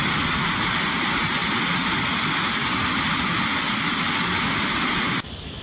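Small waterfall cascading over rock ledges into a pool: a steady rush of falling water that cuts off abruptly about five seconds in, leaving a much quieter hiss.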